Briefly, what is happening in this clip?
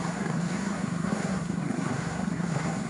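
Small petrol engine running steadily, driving a forage chopper as banana stalks are fed in and shredded.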